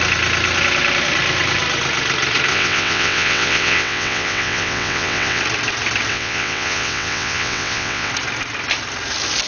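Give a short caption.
Lenar FS 254 II compact tractor's diesel engine running steadily under the work of its front loader, its note stepping up and down a few times.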